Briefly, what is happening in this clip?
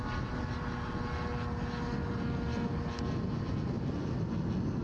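Radio-controlled model airplane's motor and propeller buzzing overhead, its pitch drifting up and down as it circles, under heavy wind noise on the microphone.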